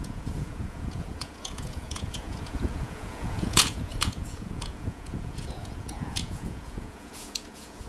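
Plastic Playmobil figures and a toy cart clicking and knocking on a wooden tabletop as they are handled: scattered light clicks, with one sharper knock about three and a half seconds in.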